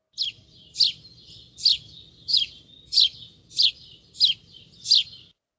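House sparrow calling: eight short, sharp cheeps, each sliding downward in pitch, at an even pace of about one and a half a second, over a faint low background hiss.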